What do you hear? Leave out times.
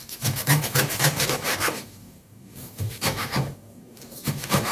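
Kitchen knife rapidly slicing fluted pumpkin (ugu) leaves on a bamboo cutting board: quick, soft runs of strokes through the leaves and against the wood, in several bursts with short pauses between.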